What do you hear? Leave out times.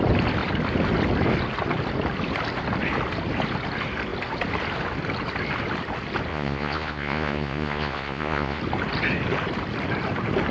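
Water rushing along the hull of an Epic 18 sea kayak paddled at sprint pace, with paddle strokes splashing and wind buffeting the microphone.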